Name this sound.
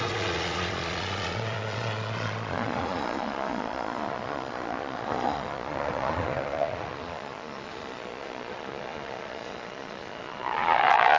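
aircraft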